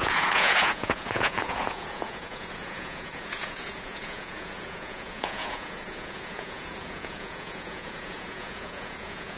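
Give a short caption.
A steel slotted spoon clinks and scrapes against the frying pan and a wire draining basket as fried urad dal bondas are lifted out of the oil.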